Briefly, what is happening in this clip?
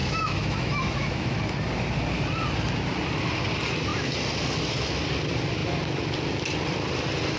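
Steady rushing outdoor noise, like wind buffeting the microphone.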